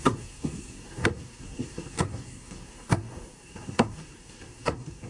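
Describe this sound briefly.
Heavy hammer blows on timber.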